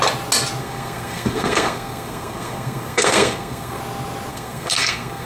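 A few separate knocks and clatters as a cordless drill and the hinge-mortising jig's template are handled on a wooden board. The loudest comes about two and a half seconds in, and a sharp one near the end. No drill motor is running.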